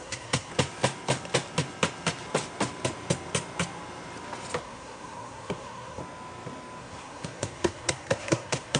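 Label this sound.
knife chopping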